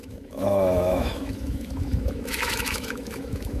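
Shredded chicken tipped from a steel bowl into a large cauldron of watery porridge, splashing and pouring into the liquid, with a brief splash near the end. A short wordless voice hums about a second in.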